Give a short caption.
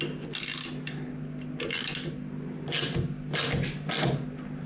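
Hand ratchet wrench clicking in short, irregular bursts as the nuts on a horizontal Minarelli 50cc cylinder head are turned down, over a faint steady hum.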